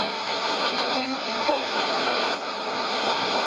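Shortwave AM reception on a Sony ICF-2001D receiver tuned to 9860 kHz: a steady hiss of static, with a few faint short tones from the broadcast showing through it.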